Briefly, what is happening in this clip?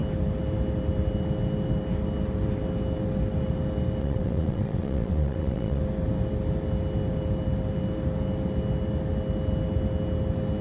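Steady cabin noise of an Embraer 175LR in climb: a low rumble of airflow and its two General Electric CF34-8E turbofans, with a constant hum and a faint thin high whine on top.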